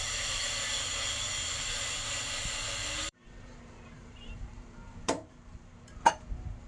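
A steady hiss that cuts off suddenly, then a kitchen knife chopping through a raw chicken onto a plastic cutting board: two sharp knocks about a second apart and a fainter one after.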